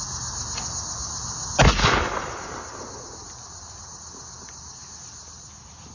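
Black-powder muzzleloading shotgun fired once about one and a half seconds in: a sharp report with a rumbling tail of about half a second. A steady chorus of crickets runs underneath.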